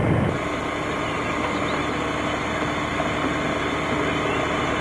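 Wind buffeting the microphone of a vehicle on a dirt road, cut off about half a second in; then a steady hiss with a faint low hum.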